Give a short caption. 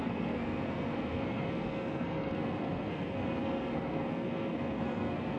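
Airbus A319's CFM56 turbofan engines and airflow heard inside the cabin over the wing as the airliner climbs out after take-off: a loud, steady roar with a few steady hums and a faint whine running through it.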